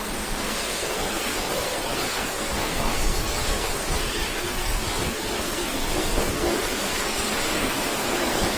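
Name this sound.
water spray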